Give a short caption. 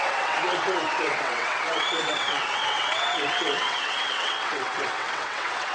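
Audience applauding steadily, with a few whistles and shouts of cheering.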